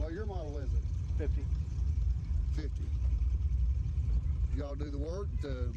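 A car engine idling with a low, steady rumble, with voices talking over it near the start and near the end.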